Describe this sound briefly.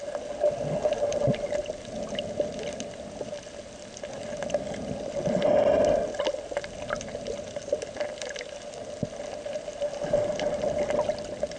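Muffled underwater sound picked up by a submerged camera.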